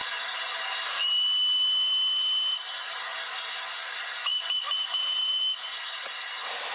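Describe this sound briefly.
The LNER A3 Pacific steam locomotive Flying Scotsman standing with a steady hiss of escaping steam.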